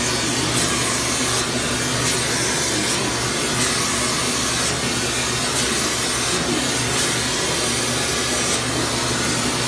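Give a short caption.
Gas-oxygen hand torch hissing steadily as its flame heats a glass bulb on a glass lathe.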